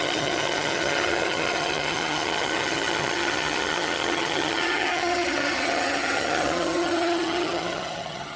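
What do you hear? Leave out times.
Large electric RC model helicopter with a four-blade main rotor, driven by an Align 850MX brushless motor, flying past: steady motor and gear tones over rotor noise.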